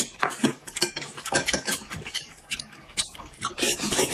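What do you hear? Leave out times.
Eating sounds: chewing, lip-smacking and slurping as corn on the cob and noodles are eaten, a dense run of short wet smacks, with clicks of chopsticks against dishes.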